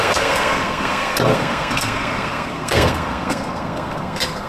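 Sharp knocks and clanks on a stainless steel tray as freshly fried chicken pieces are set down in it. There are two loud ones about a second and a half apart, then a few lighter taps near the end, over a steady hiss.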